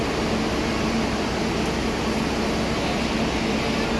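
Steady mechanical hum of a parked coach bus left running, with a faint constant low tone.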